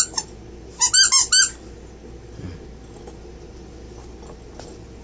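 Squeaky rubber toy ball squeaking under a foot: a few quick squeaks at the start, then a run of about four more a second later.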